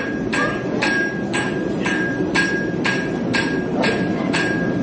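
Blacksmith's hammer striking metal on an anvil at a steady pace, about two blows a second, each blow leaving a short clear ring.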